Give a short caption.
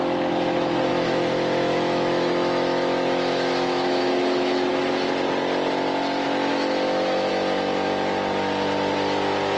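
Ford Ranger pickup's engine running loud at a steady, sustained rev while aerosol spray is fed down its intake in place of gasoline.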